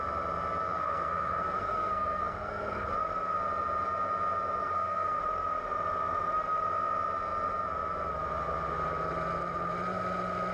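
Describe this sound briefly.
Blade 350 QX quadcopter's four electric motors and propellers whining steadily, recorded close up from the camera on the airframe. The pitch wavers slightly as the throttle changes.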